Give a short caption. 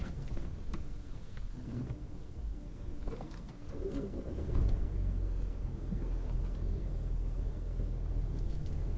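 A few clicks and knocks.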